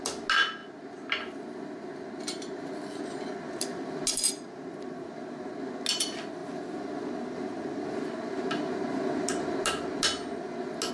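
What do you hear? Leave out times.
Hand hammer striking hot steel on an anvil in irregular runs of quick blows, each strike ringing.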